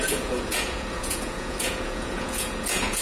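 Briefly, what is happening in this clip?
Hand tools clicking and clinking against metal while the engine is being taken apart in the engine bay.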